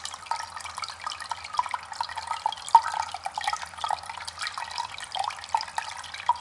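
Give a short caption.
Small stone bubbler fountain: water wells up through the centre nozzle and trickles over a round stone disc into a pebble-filled basin. It makes a steady trickle dotted with many small drips and splashes.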